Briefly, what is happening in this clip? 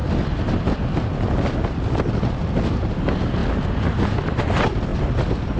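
Wind buffeting the microphone of a car-mounted GoPro action camera over the steady low rumble of the car driving on the road, with scattered short crackles.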